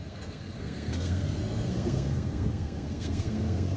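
Car engine and tyre noise heard from inside the cabin of a 4x4 as it pulls away through a gate and gathers speed, getting louder over the first second or so.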